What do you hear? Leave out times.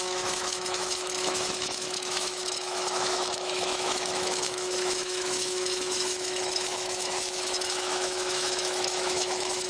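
Vision5000 heavy industrial vacuum unit sucking used garnet blast grit through its hose nozzle: a steady rush of air over a constant hum, with a fine crackle of grit going into the pipe.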